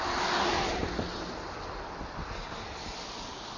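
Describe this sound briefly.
Passing vehicle noise from the road and railway.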